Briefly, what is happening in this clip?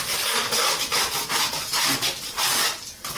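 Hand scraper rasping over a plastered wall in quick repeated strokes, stripping off paint that has blistered from damp in the wall.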